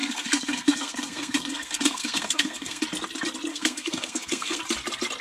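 Water pouring from a 2-litre plastic bottle into a stainless steel water-heater tank, gurgling steadily with a constant low note, then stopping abruptly near the end.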